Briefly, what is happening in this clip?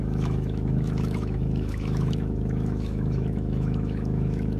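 A boat's generator running steadily, a constant low hum with a regular pulse.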